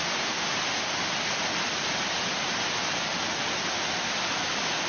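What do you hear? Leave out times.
Waterfall: the steady, loud rush of water pouring down tiered cascades, a hissing roar that stays even throughout.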